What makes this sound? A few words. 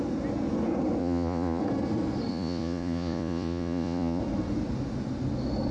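RC plane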